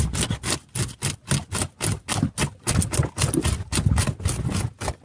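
A fish being scaled by hand: quick, even scraping strokes against the scales, about four or five a second.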